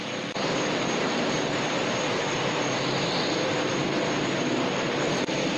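Steady mechanical drone with a rushing, even noise and a faint low hum, starting abruptly about half a second in and holding level.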